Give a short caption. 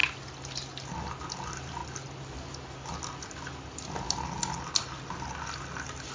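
Thin stream of water trickling from a kitchen tap into a stainless-steel sink, with irregular drips and small splashes as a cat paws at the flow.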